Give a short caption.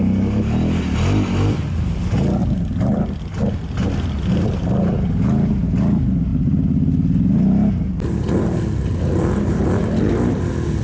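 V-twin Can-Am ATV engines running and revving as the quads plough through deep water, the engine pitch rising and falling with the throttle, with water splashing and churning around them.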